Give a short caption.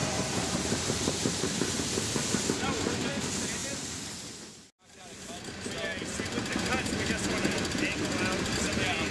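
A freight train rolling past, a steady rumble with a rapid clatter of the rail cars.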